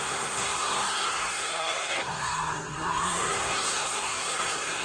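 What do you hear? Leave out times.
Electric hand planer shaving down the top of a wooden floor joist to level it. The motor whines up to speed, its pitch sags each time the blades bite into the wood and recovers between passes.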